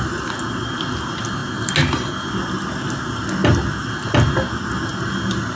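A metal ladle knocking against a stainless steel soup pot a few times as pink salmon tails and fins are stirred into hot water, over a steady low hiss of water on the stove.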